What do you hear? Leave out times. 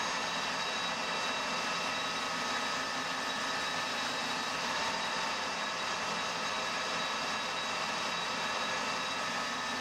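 Colchester gear-head metal lathe running steadily, with a steady whine over a hiss, as a tool cuts concentric rings into the face of a turned metal faceplate.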